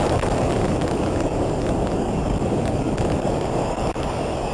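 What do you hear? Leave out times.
Wind rushing over the microphone of a hood-mounted camera on a 2007 Subaru Forester XT driven hard through an autocross course, mixed with the car's turbocharged flat-four engine.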